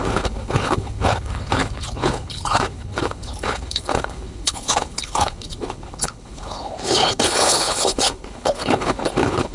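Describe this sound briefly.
Close-up crunching and chewing of ice cubes and ice cream, many sharp crunches in quick succession.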